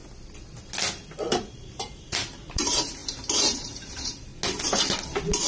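Popcorn being stirred in a frying pan on the stove: irregular scraping and clinking against the pan, with the popped kernels rustling.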